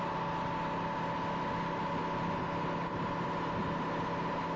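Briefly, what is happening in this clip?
Range Rover Sport's 4.4-litre V8 running at a steady, unchanging speed through a Supersprint aftermarket exhaust, a continuous even drone.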